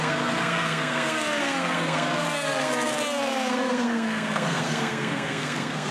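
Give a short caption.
Sports racing cars passing one after another at speed, each engine note sweeping down in pitch as it goes by, in an almost unbroken stream of passes.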